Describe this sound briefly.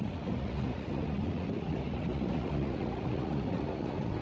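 A CAF-built CPTM electric multiple unit pulls out of the platform: wheel and rail noise with a rising motor whine as it gathers speed, which cuts off abruptly.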